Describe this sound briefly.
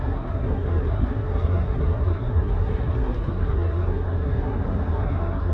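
Bus cruising at speed, heard from inside at the front: a steady low drone of engine and road noise, with a constant whine running through it.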